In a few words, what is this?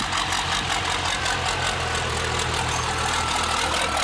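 pickup truck engine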